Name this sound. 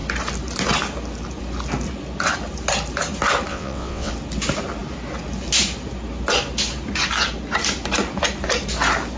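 spoon scraping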